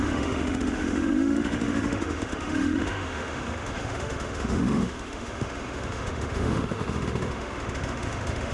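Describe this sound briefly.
Enduro dirt bike engine being ridden over rocks and roots, revving up and falling back again and again.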